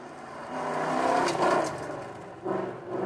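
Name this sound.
rally car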